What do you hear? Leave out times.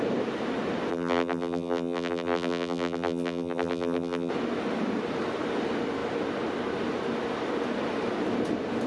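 MI09 RER line A train running through a tunnel.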